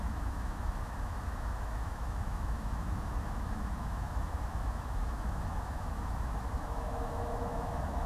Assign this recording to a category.
Soundscapes > Nature